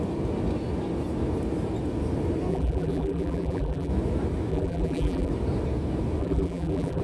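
Airbus A320 cabin noise while climbing after takeoff: the steady, even noise of the jet engines and the airflow, heard from inside the cabin, heaviest in the low range and unchanging.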